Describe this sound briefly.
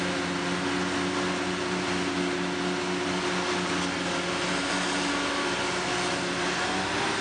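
Hitachi ZX800 excavator's diesel engine running steadily under hydraulic load as it works.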